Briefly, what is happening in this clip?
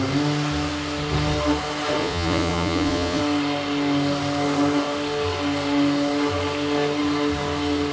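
Philips immersion blender running in a bowl of melted butter and sugar.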